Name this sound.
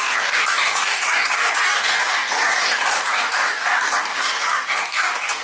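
applause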